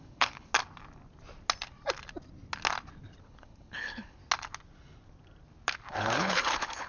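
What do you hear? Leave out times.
Small metal objects clinking: about eight sharp, separate clinks with a brief ring, spread unevenly.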